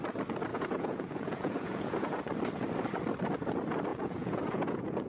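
A moving train heard with heavy wind buffeting the microphone over its steady running rumble and rattle.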